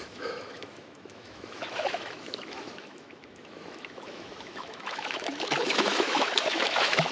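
Water splashing, light at first, then loud and busy with many quick splashes from about five and a half seconds in.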